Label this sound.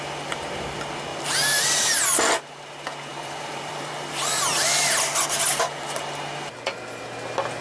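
cordless drill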